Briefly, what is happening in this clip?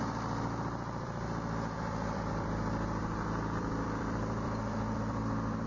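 Diesel engine of a 1974 Hymac 570 backhoe digger running steadily as the machine drives off, its pitch shifting slightly.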